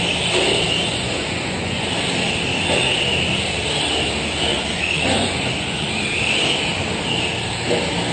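Electric 4x4 short-course RC trucks racing: a high motor and drivetrain whine that rises and falls every second or two as the trucks accelerate and brake, over a steady low hum.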